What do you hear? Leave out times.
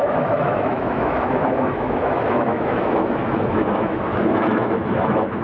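Sikorsky CH-53 heavy transport helicopter lifting off and climbing away in a bank: loud, dense rotor and turbine noise.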